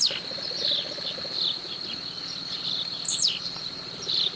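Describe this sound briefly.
Wild birds calling over a steady, high-pitched insect drone.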